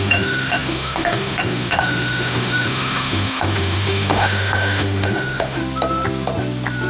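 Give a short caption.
Chopped carrot and onion, later joined by cabbage, green pepper and tuna, sizzling in olive oil in a frying pan. A wooden spatula stirs them, with scattered taps and scrapes against the pan.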